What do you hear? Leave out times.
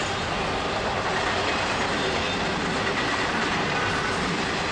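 Double-stack intermodal freight train rolling over a steel girder bridge: a steady rumble and clatter of wheels on rail, with a few faint high squeals.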